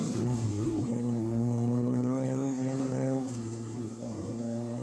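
Modified Maruti Gypsy rally car's engine accelerating as the car passes close by and pulls away, the engine note dropping and easing off about three and a half seconds in.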